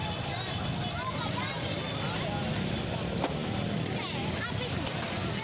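Crowd of many people talking and shouting over one another, with a steady low rumble of motorbike engines underneath.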